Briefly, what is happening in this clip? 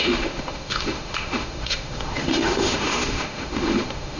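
Chewing a mouthful of Oreo O's cereal in milk: a steady rhythm of soft, crunchy chews.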